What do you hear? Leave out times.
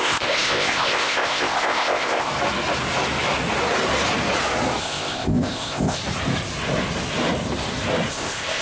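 Hot-water pressure washer jet hissing steadily as it blasts grease off a semi truck's chassis, rear mudguard and tail light, the spray spattering on the metal and plastic.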